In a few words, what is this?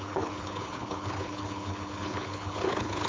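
hand mixer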